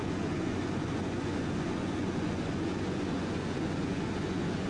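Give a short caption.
Diesel engine of a heavy road-building machine (motor grader or road roller) running steadily at work: a continuous low rumble with a steady hum.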